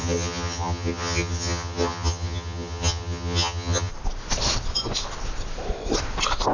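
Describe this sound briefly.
Close-miked chewing and wet mouth clicks of a person eating a soft pastry, irregular and ongoing.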